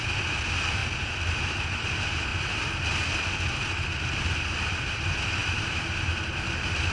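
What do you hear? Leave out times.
Steady wind rush over the microphone of a motorcycle at highway speed, over a constant low rumble of the bike and road.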